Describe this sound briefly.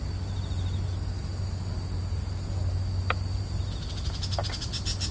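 A singing insect, grasshopper-type: a steady high-pitched buzz.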